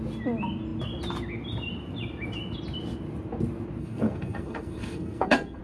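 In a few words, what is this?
dough slapping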